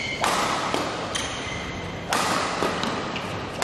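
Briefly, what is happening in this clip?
A badminton rally.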